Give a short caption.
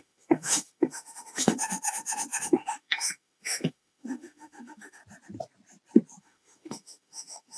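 Stylus tip tapping and scratching on an iPad Pro's glass screen: short separate strokes.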